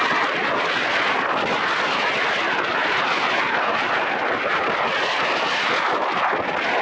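Steady rushing of wind and sea aboard a sailboat under way, an even hiss with no distinct knocks or tones.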